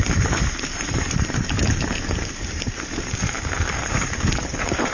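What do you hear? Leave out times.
Mountain bike descending a snowy trail, heard from a helmet camera: wind buffeting the microphone in irregular rumbling gusts, with the bike knocking and rattling over bumps.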